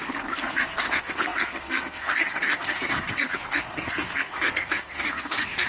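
Waterbirds calling: a dense, unbroken run of short calls, several a second and overlapping one another.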